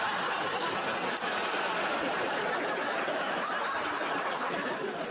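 Studio audience laughing at a joke, a sustained wave of many voices that eases off near the end.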